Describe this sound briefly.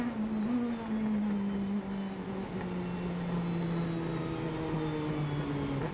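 Audi RS5 DTM race car's V8 engine heard from inside the cockpit. It revs up briefly.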